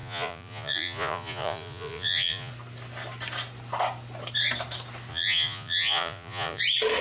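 A wooden spoon scraping and spreading thick, creamy chicken casserole mixture in a stainless steel roasting pan: irregular wet squelches and scrapes with many short, high squeaks, over a steady low hum.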